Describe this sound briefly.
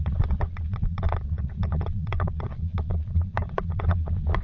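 Vehicle driving fast over a rocky dirt trail, heard from inside the cabin: a constant low rumble with rapid, irregular knocks and rattles from the rough ground.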